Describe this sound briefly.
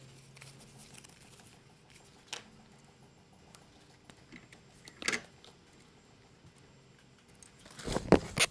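Brass snaps being set into leather wallet panels with a hand lever press: irregular sharp clacks and knocks of the press and hardware, several in quick clusters, with leather and small parts being handled between them.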